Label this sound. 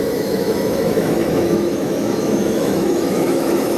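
model jet turbine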